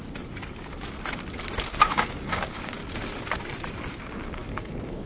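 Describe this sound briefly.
Mountain bike descending a dirt trail: a steady low rumble of wind on the microphone mixed with tyre noise on dirt and leaves, and the bike rattling and knocking over bumps.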